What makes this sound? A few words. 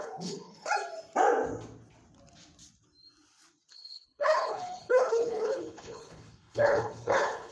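dog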